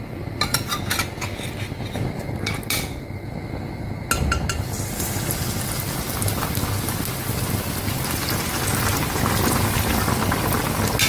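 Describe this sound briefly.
Breaded bread slice deep-frying in hot oil in a steel kadai.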